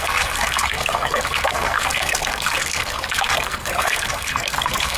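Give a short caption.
A thin stream of water trickling and splashing onto plastic toy vehicles and wet concrete, rinsing off caked mud. Steady and unbroken.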